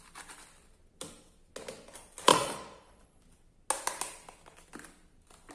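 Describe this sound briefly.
Plastic toy fruit being cut apart with a wooden toy knife and handled: an irregular string of sharp clicks, taps and knocks of plastic pieces against each other and the play board, two of them much louder than the rest.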